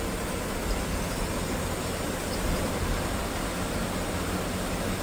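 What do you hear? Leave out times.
Inside a moving KSRTC bus: its diesel engine running with road and cabin noise as it drives along a highway.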